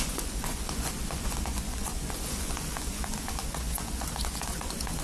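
Light, irregular taps and clicks of hands handling or tapping on small objects, several a second.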